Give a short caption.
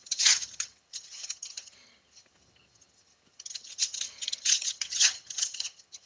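Trading card pack wrappers being torn open and crinkled by hand.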